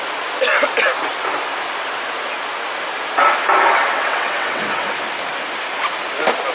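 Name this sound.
voice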